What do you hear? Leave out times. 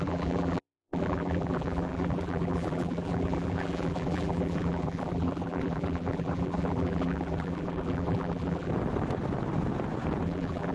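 A moving express train's running noise, its wheels rumbling on the rails, mixed with heavy wind rushing over the microphone held out of the side of the coach.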